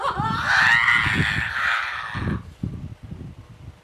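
A woman screaming in distress: one long, high-pitched wail that rises at the start, is held for about two and a half seconds, then dies away.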